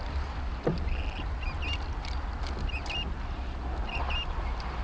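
Wind rumbling on the microphone over water lapping at a kayak hull, with a few short, faint bird chirps repeating about once a second and some light clicks.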